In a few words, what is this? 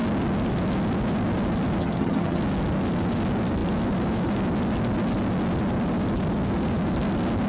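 jet engine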